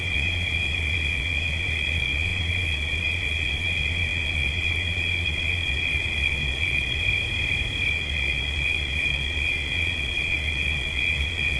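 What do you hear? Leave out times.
Cricket singing a continuous, unbroken high trill, with a low rumble underneath.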